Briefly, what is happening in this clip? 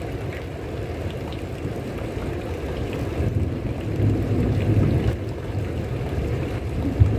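Steady heavy rain, an even wash of noise.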